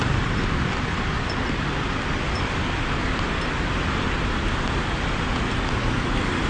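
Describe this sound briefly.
Steady street traffic.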